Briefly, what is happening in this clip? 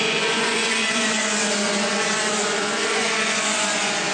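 Several racing go-kart engines running on the circuit, their overlapping tones rising and falling in pitch as the karts speed up and slow through the corners.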